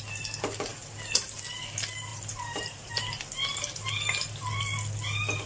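Hot cooking oil sizzling and bubbling gently in a frying pan, with many short chirping pops and a few sharp clicks of the utensil against the pan as the last pieces of fried pork are lifted out.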